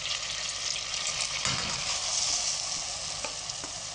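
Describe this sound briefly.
Hot melted butter sizzling in a stainless steel pot as drained cottage cheese is tipped into it from a colander, with a few knocks against the pot.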